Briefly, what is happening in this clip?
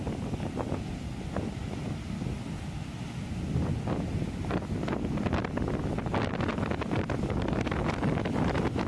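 Ocean surf breaking and washing up a sand beach, with wind buffeting the microphone as a heavy low rumble.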